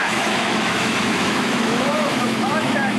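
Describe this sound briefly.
A field of hobby stock race cars with V8 engines running together around a dirt oval, heard as a continuous engine drone from the grandstand. Voices come and go over it.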